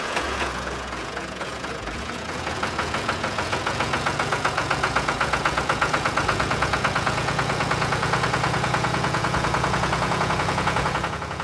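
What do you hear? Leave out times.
Tractor engine running steadily with a fast knocking beat.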